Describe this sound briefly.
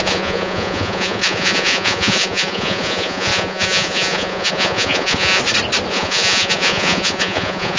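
Shovel working loose sand by hand: irregular scraping of the blade into the sand with many short sharp ticks, repeating throughout.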